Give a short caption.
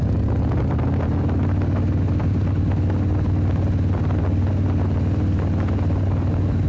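Motorcycle engine running loud and steady at an even speed.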